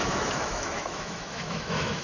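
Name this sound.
steam train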